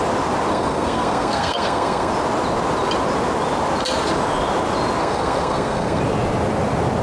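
Two sharp metallic clinks of camp cookware, a metal pot and cup being handled and set down, the second about halfway through, over a steady hiss of wind and forest ambience.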